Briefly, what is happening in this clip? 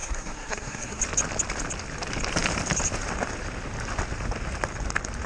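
Mountain bike descending a dirt forest trail: tyres running over earth and dry leaves, with dense rattling and clicking from the bike over the bumps.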